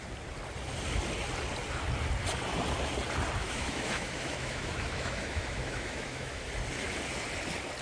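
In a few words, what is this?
waves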